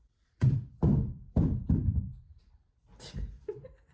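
Light-up plastic ball falling onto the floor and bouncing: four thuds in quick succession, each fading briefly, starting about half a second in.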